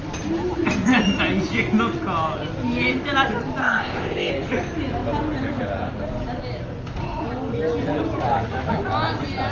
Camogli, Genua, Italien - Leben auf dem Kirchplatz von S. Rocco
Menschen im Gespräch auf dem Kirchplatz von San Rocco. Orgelklänge aus der Kirche spielen die Messe ein.
30 March, 17:28